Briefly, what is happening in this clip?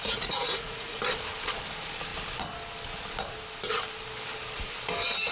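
Chopped onion, tomato, garlic and scallions sizzling in oil in a large metal pan, stirred with a spoon that scrapes and knocks against the pan in quick irregular strokes.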